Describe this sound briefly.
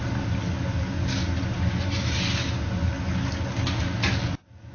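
Steady low rumble of a restaurant wok range's gas burner and extractor hood running, with scattered light clinks and scrapes of a metal ladle and tray against the wok.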